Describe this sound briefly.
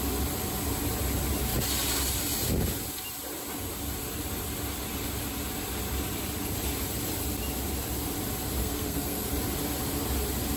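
Laser tube cutting machine cutting a metal tube: a steady hiss and machine hum.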